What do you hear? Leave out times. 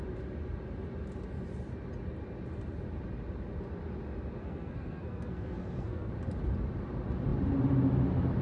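Car driving along a road.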